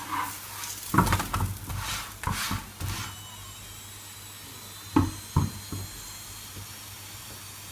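A paratha being handled and shifted on a flat tawa: rough scraping and rustling for about three seconds, then two sharp knocks half a second apart, over a faint hiss.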